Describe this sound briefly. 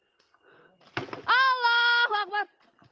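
Mostly quiet, with a faint steady high tone.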